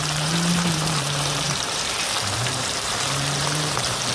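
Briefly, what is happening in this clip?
Chopped shallots, chillies and garlic frying in oil in a wok, a steady sizzle.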